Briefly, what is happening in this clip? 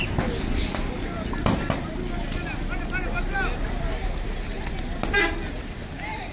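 Fireworks stock in a burning shop going off: sharp bangs at irregular intervals.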